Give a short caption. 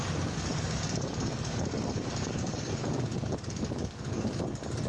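Motorcycle engine running steadily at cruising speed, with wind rushing over the microphone.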